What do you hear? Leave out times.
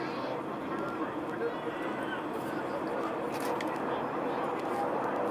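Indistinct passenger chatter inside an MRT train carriage, over the train's steady running noise in a tunnel.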